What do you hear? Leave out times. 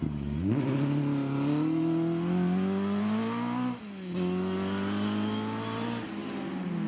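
Historic rally car engines driven hard on gravel, passing one after another: the engine note climbs through each gear and drops sharply at every change, swelling as the cars come closer.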